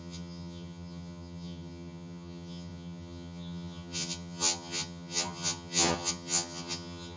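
Ratchet tie-down strap being cranked tight, its pawl clicking in quick irregular runs from about halfway through, over a steady low hum.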